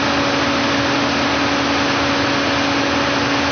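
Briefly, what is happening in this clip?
Steady machinery noise: a constant hiss with a steady hum, unchanging throughout.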